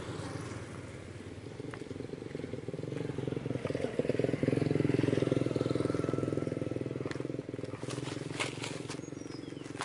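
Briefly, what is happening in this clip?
A motor vehicle engine passing by.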